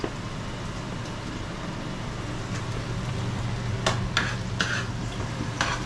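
Sliced karela (bitter gourd) frying in oil in a non-stick frying pan, a steady sizzle. From about three and a half seconds in, several sharp clacks of utensils and cookware being handled over the sizzle.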